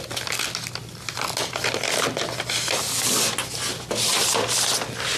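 Brown-paper package being torn open and a metal kick plate slid out of it: crinkling and tearing paper with short rustles and small clicks.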